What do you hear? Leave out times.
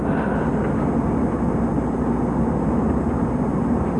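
Car driving along, heard from inside the cabin: steady engine and road noise mixed with wind through the open window.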